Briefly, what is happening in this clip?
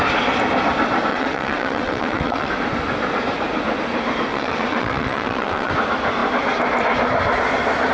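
Heritage railway train running through a cutting: a steady noise, with wind buffeting the microphone.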